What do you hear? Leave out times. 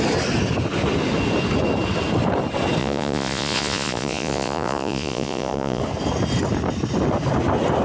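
Riding a motorcycle on a highway: wind rushing and buffeting on the microphone, mixed with road and engine noise, unevenly loud throughout.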